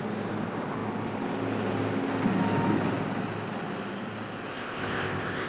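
Large forklift's engine running with a steady drone, swelling a little about halfway through.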